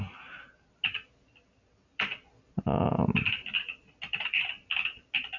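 Typing on a computer keyboard: two single key presses, then a quick run of keystrokes from about two and a half seconds in as a command is typed.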